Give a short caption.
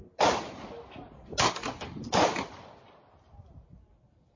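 Hi Point 995 9mm semi-automatic carbine fired as single shots at an uneven pace, about twenty in the span, each a sharp crack with a short echo after it.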